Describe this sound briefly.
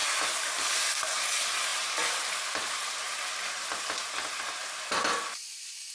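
Chopped onions and tomato sizzling in olive oil in a stainless steel pan, stirred with a wooden spoon that scrapes and taps against the pan.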